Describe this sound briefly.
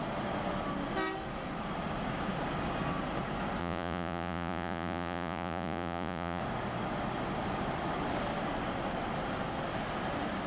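Cat 5130 hydraulic mining excavator's V8 diesel engine running steadily under load as the machine digs and loads a haul truck.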